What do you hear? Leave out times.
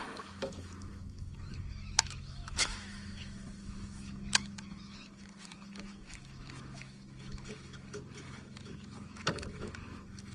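Water lapping and sloshing against a kayak hull, with scattered small knocks and clicks of gear in the boat.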